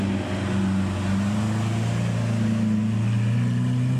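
Supercar engine running steadily at low revs, its pitch creeping slowly upward through the second half.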